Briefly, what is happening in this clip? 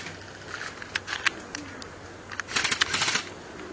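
Footsteps over grass in a steady rhythm.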